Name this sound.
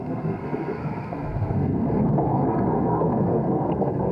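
scuba bubbles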